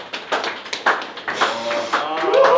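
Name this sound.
clapping crowd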